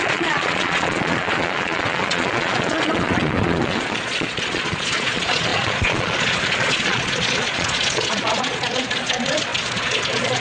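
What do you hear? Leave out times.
Heavy rain pouring down.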